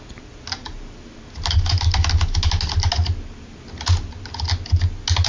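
Typing on a computer keyboard: a few single keystrokes, then a quick run of keystrokes about one and a half seconds in, and a few scattered ones near the end.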